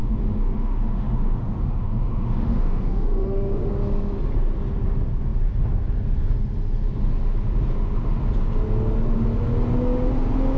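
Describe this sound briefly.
Toyota Supra driven hard on a racetrack, heard from inside the cabin: a heavy constant low rumble.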